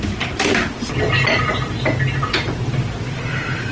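Clicks and knocks of a mug and kitchen things being handled on a worktop: a sharp click at the start, a quick run of knocks just after, and one more about two and a half seconds in. Between them a low hum runs for about a second and a half.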